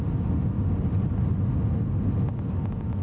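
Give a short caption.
Airbus A319 cabin noise on final approach, heard from a window seat over the wing: a steady roar of the engines and of air rushing past the extended flaps.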